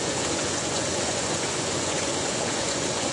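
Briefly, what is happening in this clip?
Small waterfall pouring onto rocks.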